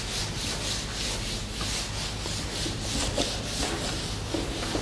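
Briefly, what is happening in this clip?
Whiteboard eraser wiped back and forth across a whiteboard.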